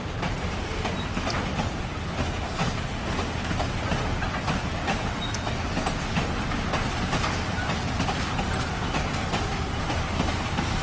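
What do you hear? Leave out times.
Empty steel ore wagons of a freight train rolling past, with a steady rumble and wheels clicking over the rail joints.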